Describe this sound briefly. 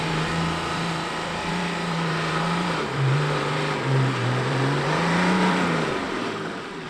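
Nissan GQ Patrol ute's TD42 diesel engine working hard on a steep sand-dune climb.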